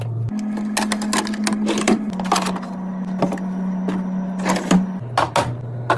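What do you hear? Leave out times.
Clear plastic fridge organizer bins and wrapped food packages being handled: irregular sharp clicks and taps of hard plastic being set down and slid into place.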